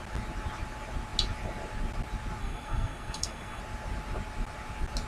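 Three faint computer mouse clicks over near-silent room tone: one single click, then two quick pairs of clicks about two seconds apart. A faint steady whine runs underneath.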